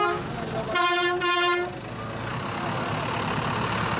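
Truck horn sounding in two blasts: the first cuts off about half a second in, and a second blast lasts about a second. After that there is a steady noisy din.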